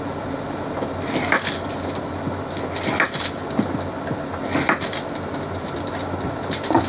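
Hands working at a raw trout on a sheet of aluminum foil, setting slices of butter on it: three sharp taps about every second and a half, a weaker one near the end, over a steady low hiss.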